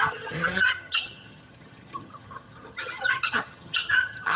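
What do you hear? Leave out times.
Domestic geese honking over a mixed poultry flock, with chickens calling among them.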